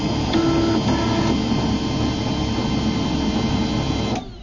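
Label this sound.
laser printer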